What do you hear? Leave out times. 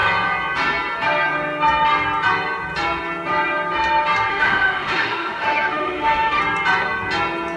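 Ring of church bells being rung in changes by ringers pulling the ropes below, heard from the ringing chamber. It is a steady, unbroken succession of overlapping bell strokes.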